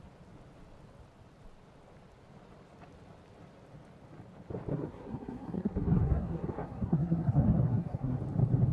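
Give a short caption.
Rain with rolling thunder: deep rumbles that swell and fade.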